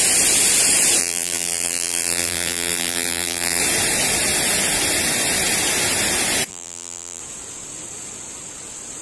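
Steady loud rushing noise that cuts off abruptly about six and a half seconds in, giving way to a much quieter steady high hiss.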